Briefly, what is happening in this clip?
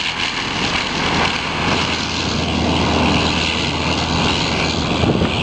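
Fokker Dr.I triplane's 80 hp Le Rhône nine-cylinder rotary engine running.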